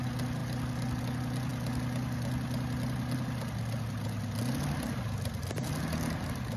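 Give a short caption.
Sunbeam 1000hp's rebuilt rear Sunbeam Matabele V12 aero engine running steadily at idle.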